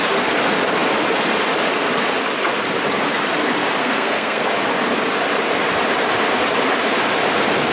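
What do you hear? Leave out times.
Small waves breaking and washing up the sand among beach boulders.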